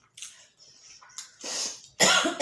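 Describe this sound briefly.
Two people eating rice and chicken curry with their fingers from steel plates: fingers mixing rice against the plate, chewing and lip smacks in short clicks.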